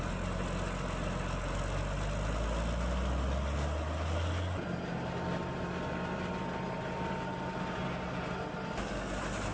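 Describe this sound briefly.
Large farm tractor diesel engines running, their pitch stepping up and down as they work, while forage wagons unload chopped maize silage.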